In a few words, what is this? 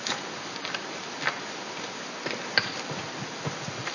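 footsteps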